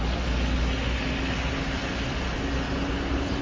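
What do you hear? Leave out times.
Steady roadside traffic noise on a wet street, with a low rumble and a faint engine hum that slowly rises in pitch.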